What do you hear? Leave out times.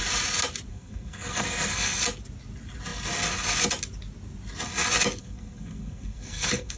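Knife blade slicing again and again through kinetic sand.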